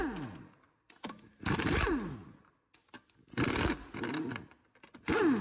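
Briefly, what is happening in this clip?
Impact wrench undoing the wheel bolts on a BMW F30's front wheel, in about seven short bursts that each fall in pitch as the tool winds down.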